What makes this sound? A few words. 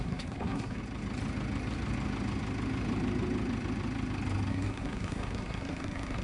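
backhoe engine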